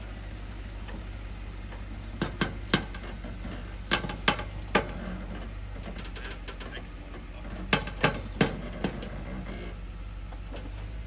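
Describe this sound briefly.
Lifted Hummer H3's engine running at a low, steady idle as it crawls over rough ground, with sharp cracks and knocks that come mostly in clusters of two or three.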